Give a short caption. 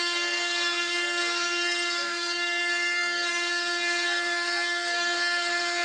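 Corded handheld rotary tool running at a steady high whine while it cuts through the edge of a fiberglass part, trimming off the flange along the parting line.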